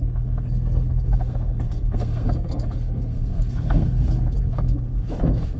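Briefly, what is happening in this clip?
Toyota FJ Cruiser's 4.0-litre V6 running steadily at low speed on a rough gravel track, heard from inside the cab, with a low rumble from the tyres and suspension and a few short knocks.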